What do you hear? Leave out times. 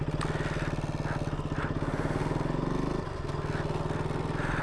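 Sport motorcycle engine pulling away with rider and pillion aboard.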